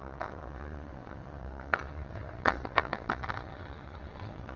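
A quick run of sharp clicks and taps about one and a half to three and a half seconds in, over a low steady rumble: handling noise from the fisherman's gear or camera.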